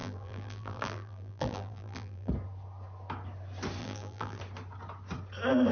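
Scattered light knocks and clicks as someone moves about on a wooden train-layout table and among the model trains, over a steady low hum. A short voice sound, the loudest moment, comes near the end.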